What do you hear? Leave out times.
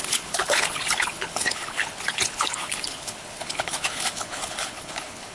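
Hands washing a gutted fish in a plastic basin of water: irregular splashing, sloshing and dripping as the pieces are rubbed and lifted.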